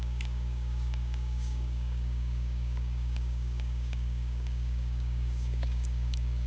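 Steady low electrical hum, with faint scattered taps of a stylus on a tablet's glass screen as handwriting is added.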